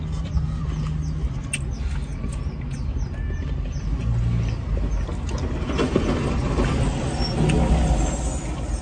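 A large delivery box truck passing close outside the car, heard from inside the cabin, swelling to its loudest about seven and a half seconds in and then fading, over a steady low rumble.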